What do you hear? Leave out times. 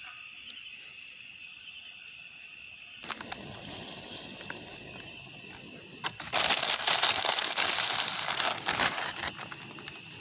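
Steel pot of vegetable vermicelli soup on a camp gas stove, with steady high insect chirring throughout.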